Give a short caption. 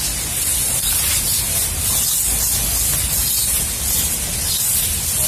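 Hands scraping and rustling in dry soil and leaf litter while planting, a run of short, irregular scratchy strokes over a steady low rumble.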